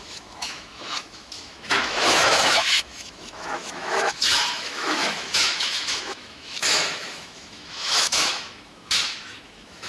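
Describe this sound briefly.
Adhesive tape being pulled off the roll and torn, strip after strip.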